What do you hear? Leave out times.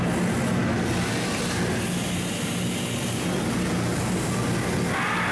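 1999 Mori Seiki SH-400 horizontal machining center running with its spindle turning a tool: a steady mechanical hum over a wash of machine noise.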